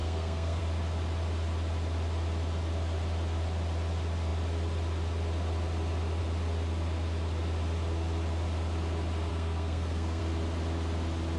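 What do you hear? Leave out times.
Cessna 152's four-cylinder Lycoming engine and propeller droning steadily, heard from inside the cockpit.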